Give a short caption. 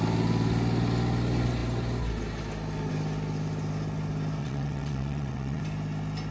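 John Deere tractor's diesel engine pulling a disc harrow through dry stubble.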